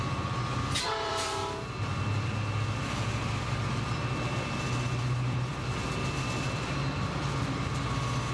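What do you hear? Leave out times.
Inside a diesel locomotive cab on the move: the engine and running gear make a steady low rumble, broken by three short horn blasts spread through the stretch.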